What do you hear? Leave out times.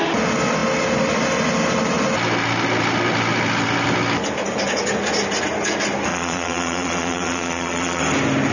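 Diesel farm machinery running in the field, tractors and combine harvesters working at harvest.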